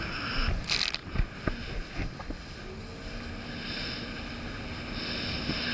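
Jet ski engine running at low speed on choppy water, with water noise and a burst of splashing about half a second in.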